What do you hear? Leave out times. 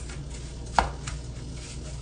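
Light clicks and taps as hands work a ball of dough in a tin of flour, with bangles clinking, over a steady low hum.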